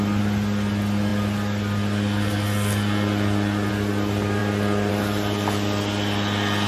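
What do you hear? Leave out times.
A steady low mechanical hum with strong, evenly spaced overtones, like a machine or engine running without change.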